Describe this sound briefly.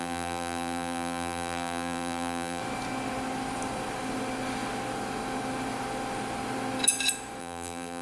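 Steady mechanical hum of a running appliance.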